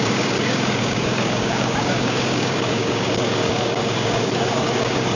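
A steady motor drone: a low, constant hum under an even hiss, with no change in pitch.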